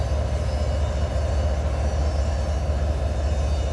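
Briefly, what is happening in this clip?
BNSF intermodal freight train rolling by with a steady, unbroken rumble, with thin high-pitched tones held steady above it.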